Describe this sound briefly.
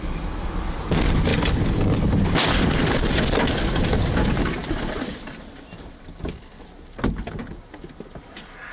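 Dashcam audio of a car accident on an icy road: steady road noise.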